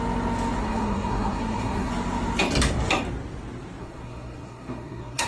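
Electric chain/cable hoist of a gantry lift running with a steady hum as it moves a crawfish basket. It stops about two and a half seconds in with a few metal clanks, and two more clanks come near the end.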